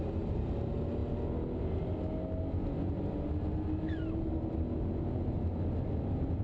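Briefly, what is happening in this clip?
The 1988 RUF CTR Yellow Bird's twin-turbo flat-six running hard at racing speed, heard from inside the cockpit. The engine note climbs and drops back again and again as it goes through the gears, with a short falling whistle several times.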